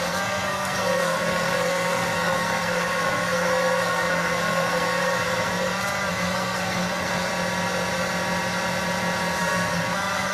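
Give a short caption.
Wood lathe spinning flannel and cotton buffing wheels at about 1100 RPM, a steady motor hum and whine while a wax-coated pen blank is buffed against them. The pitch dips slightly a few times.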